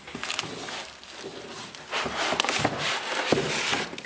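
Cardboard shipping box being opened and handled: flaps scraping and rubbing, with sharp clicks and knocks as the box is shifted about, loudest in the middle couple of seconds.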